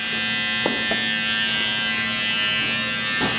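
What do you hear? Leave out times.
Corded electric hair clippers running with a steady buzz while being used to shave the head.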